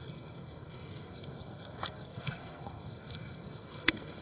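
Hands splashing in shallow muddy water while catching a fish by hand, with one sharp splash about four seconds in as the dripping fish is lifted out. A rapid high chirping, about five a second, runs in the background from about a second in.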